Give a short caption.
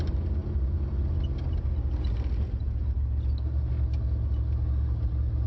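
Steady low rumble from a roofless car driving on a rough dirt road: engine, wind and road noise heard inside the open cabin. Short bits of voices come through a few times.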